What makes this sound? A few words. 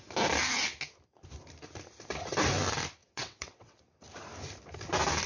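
packing tape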